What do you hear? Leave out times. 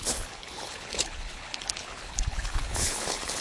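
Small waves lapping and washing onto a shell-and-pebble shoreline, with wind gusting on the microphone now and then and a few light clicks.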